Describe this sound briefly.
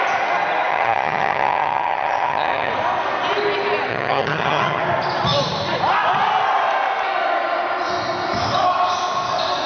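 Indoor basketball game sound: spectators talking and cheering, with a ball bouncing on the court and sneakers squeaking on the floor.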